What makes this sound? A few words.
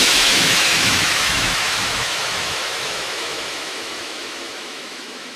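noise sweep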